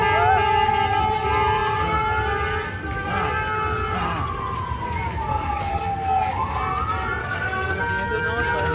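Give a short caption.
A siren wailing slowly.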